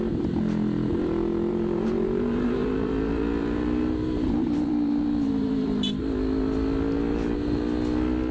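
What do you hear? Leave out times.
Yamaha YZF-R3's parallel-twin engine running through an SC Project racing exhaust canister while riding at a steady cruise.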